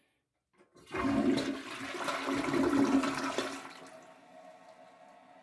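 Push-button toilet flushing: a short click, then a loud rush of water into the bowl for about three seconds, fading near the end to a quieter steady hiss.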